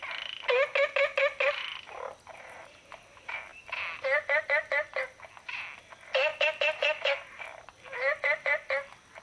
綠屋民宿, Puli Township - Small ecological pool
Frogs chirping, Small ecological pool
Zoom H2n MS+XY
Nantou County, Taiwan, 9 June 2015, 22:55